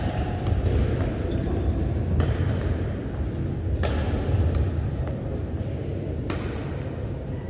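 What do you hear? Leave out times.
Badminton rally.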